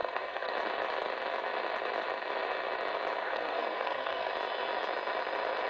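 Steady receiver static (band noise) hissing from a Uniden HR2510 transceiver's speaker, with a few faint steady tones in it and no voice coming through: the distant station's signal is lost in the noise as his beam antenna is turned.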